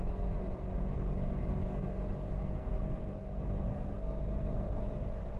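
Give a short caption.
2020 Yamaha MT-03's 321 cc parallel-twin engine running at steady road speed, with wind rush on the microphone.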